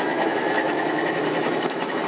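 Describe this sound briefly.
7.5-inch gauge ride-on box cab locomotive running along the track: a steady mechanical whir from its drive and wheels, with a faint whine that shifts slightly in pitch.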